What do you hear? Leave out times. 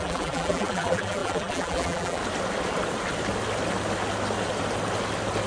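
Lake water pouring steadily out of a drain pipe's outlet and splashing into the muddy pool below, a constant rushing splash.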